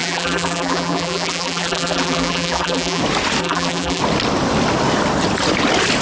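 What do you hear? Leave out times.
Sea-kayak paddling through choppy water.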